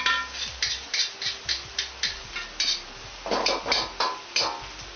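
Metal ladle scraping and knocking against a wok, about three strokes a second with a brief metallic ring, while minced garlic, ginger and chili fry in a little oil with a faint sizzle: the aromatics being stir-fried to draw out their fragrance.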